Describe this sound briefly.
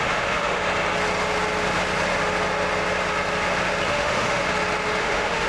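Fire truck engine running steadily at idle, a constant drone with a steady hum.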